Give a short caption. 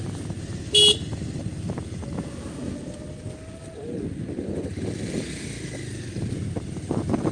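Steady low rumble of motor traffic.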